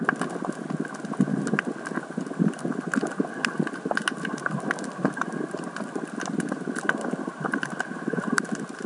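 Underwater sound of small rocks rolling and knocking along the sea floor in the current: a dense, irregular crackle of small clicks over a steady low wash of water noise.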